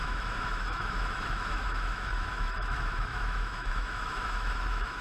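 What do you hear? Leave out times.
Motorcycle accelerating out of a bend.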